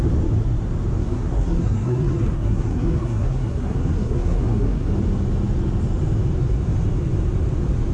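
Steady low road-and-tyre rumble heard inside the cabin of a Honda City e:HEV hybrid sedan cruising at highway speed.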